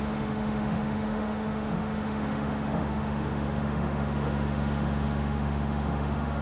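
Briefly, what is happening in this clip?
Diesel engine of a large four-wheel-drive John Deere tractor running steadily as it pushes and packs a silage pile with its front blade.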